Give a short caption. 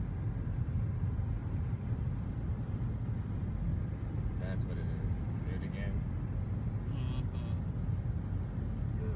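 Steady low road rumble inside a vehicle driving at highway speed, from tyres and engine, at an even level throughout.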